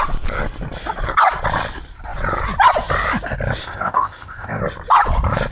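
Small dog barking at a crab, about four sharp barks a second or more apart, with quieter grumbling sounds between them.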